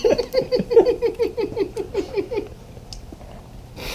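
A person laughing in a quick, even run of high-pitched 'ha' pulses, each dropping slightly in pitch, that stops about two and a half seconds in.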